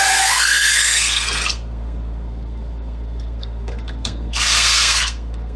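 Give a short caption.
Skil 20V brushless hammer drill/driver running under load as it turns a long screw in a wooden log.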